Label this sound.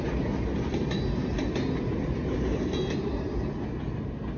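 freight train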